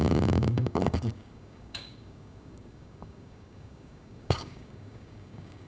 again intrigued how different meals sound while cooking. oatmeal. mush keeps puffing with sharp bursts as the air sacks are released.